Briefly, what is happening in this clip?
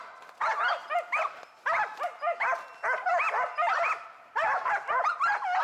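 Karelian-Finnish laikas (Finnish Spitz hunting dogs) barking in fast, continuous volleys with a few brief pauses. They are baying at a marten that has climbed up into the trees.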